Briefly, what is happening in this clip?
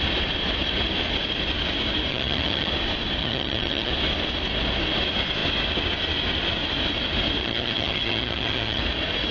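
Freight train of steel hopper cars rolling past close by: steady rumble and clatter of wheels on rail, with a steady high-pitched whine above it.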